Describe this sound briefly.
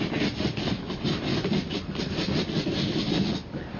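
Hands working at the packing tape and cardboard of a parcel box.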